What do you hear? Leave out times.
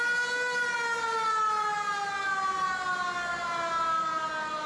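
Koshien Stadium's siren sounding to start the game.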